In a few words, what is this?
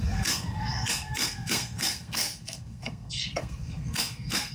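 hammer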